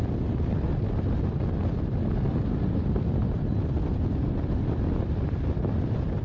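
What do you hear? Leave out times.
Steady wind noise buffeting the microphone of a camera on a hang glider in flight, heaviest in the low end and unbroken throughout.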